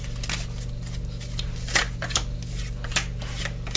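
Tarot cards being shuffled by hand: irregular soft snaps and rustles, a few sharper ones about midway, over a steady low hum.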